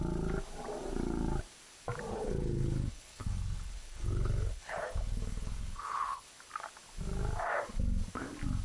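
Garbled, heavily distorted voice audio, pitched very low and breaking up into chunks with short dropouts, so that it sounds more like growling than words; the uploader says the video's audio was corrupted in upload.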